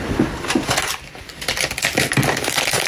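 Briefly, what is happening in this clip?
Thin plastic packaging crinkling and rustling as it is handled.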